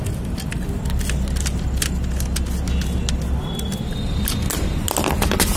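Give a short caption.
Irregular small clicks and ticks of wires and a screwdriver being worked into the terminals of a modular switch plate.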